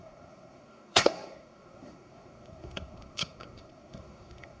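Air rifle firing once about a second in: a sharp double crack. A few lighter clicks follow around three seconds in.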